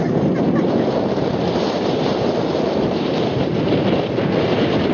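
Steady wind buffeting the microphone.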